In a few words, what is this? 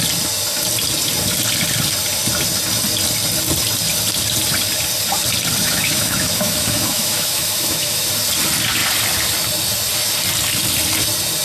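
sink tap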